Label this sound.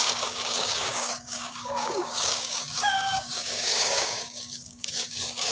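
plastic bag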